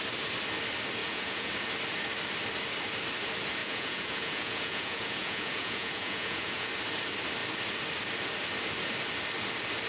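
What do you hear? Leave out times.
Factory production machine running continuously: a loud, even mechanical noise with a constant hum and a couple of steady high whines, unchanging throughout.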